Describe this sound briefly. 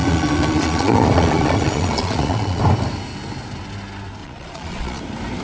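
1997 Mack RD rear-loader garbage truck running, with a steady high whine over the diesel engine.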